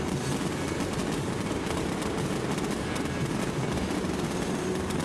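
Aerial fireworks going off in rapid succession: a continuous barrage of bangs and crackles with no pause.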